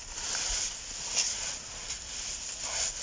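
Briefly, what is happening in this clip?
Dry plant bedding crackling and rustling under a person crawling over it on hands and knees, in irregular crunches and scrapes.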